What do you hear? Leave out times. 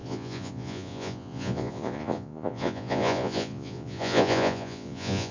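Cardboard boxes being handled by hand: a paperboard box sliding and rubbing against its card sleeve, with irregular scrapes, rustles and light knocks as boxes are turned over and set down on a desk.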